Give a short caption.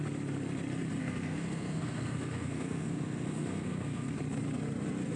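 Motorcycle engine running while riding, its pitch rising and falling with the throttle, over a steady rush of wind and road noise.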